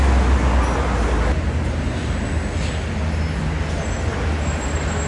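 Street traffic noise: a steady low rumble of passing road vehicles.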